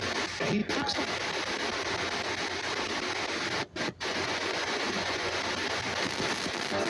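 Spirit box sweeping through radio stations: a steady hiss of radio static with a loud blip early, a short sudden dropout midway, and louder choppy snatches of broadcast sound near the end.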